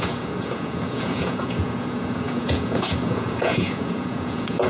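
Kittens playing, their paws and claws landing and scrabbling on a wooden floor and a plastic storage bin: a handful of sharp taps and knocks, the loudest a little past halfway.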